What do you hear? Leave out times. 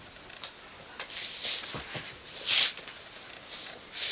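A Tibetan mastiff puppy moving about on a laminate floor, with a few short scuffling, hissing bursts.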